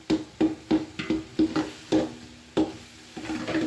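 A wooden spatula scraping and knocking against an aluminium pot as tomato masala is stirred while it fries, about three strokes a second with a faint sizzle under them. The strokes stop about three seconds in, leaving only the sizzle.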